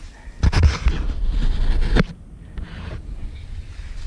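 Mountain bike rattling and knocking over roots and rough ground on a wet, muddy trail for a couple of seconds, then rolling on with tyre noise and wind on the microphone.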